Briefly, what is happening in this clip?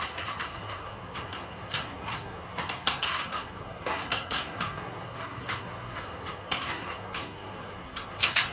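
Irregular metallic clinks, taps and rattles of a hand tool and fittings on the steel frame of an industrial sewing machine table stand during assembly, coming in clusters, over a steady low hum.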